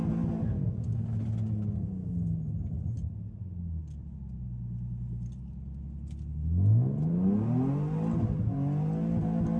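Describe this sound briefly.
Nissan 350Z's 3.5-litre V6, heard from inside the cabin, pulling hard through the gears. The engine note climbs as it revs, drops back at each gear change and climbs again.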